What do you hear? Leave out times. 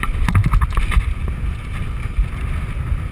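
Mountain bike descending a dry dirt trail at speed.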